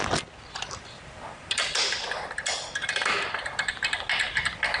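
Scattered small metallic clicks and ticks of beam-clamp screws being hand-tightened on a metal 4-inch square electrical box, after a brief handling noise at the start.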